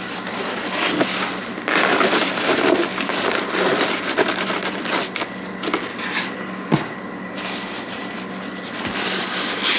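Paper towel crinkling and rubbing as pellet crumbs are wiped out of the floor of a soft plastic-and-fabric pet carrier, in uneven bursts, with a few sharp clicks and knocks, the loudest about two and a half seconds in.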